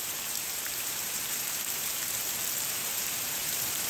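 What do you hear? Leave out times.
Heavy thunderstorm rain falling in a steady hiss, with water coming off the edge of a cabin roof and a few faint drip ticks.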